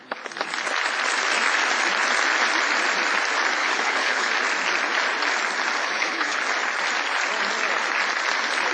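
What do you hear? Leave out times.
Audience applauding.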